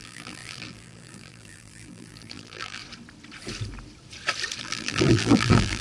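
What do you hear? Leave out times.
A hooked fish thrashing at the surface beside a kayak.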